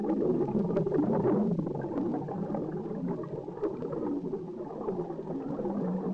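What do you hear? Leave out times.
Underwater churning and gurgling of gas bubbles as a Polaris missile is ejected from a submerged submarine's launch tube and rises through the water.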